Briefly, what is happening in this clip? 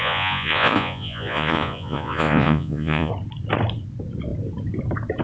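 Bare feet walking through soft, wet tidal mud and shallow water.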